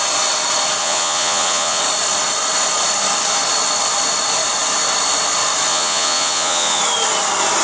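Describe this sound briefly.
Buildskill BPS1100 650 W HVLP electric paint sprayer's turbine unit switched on.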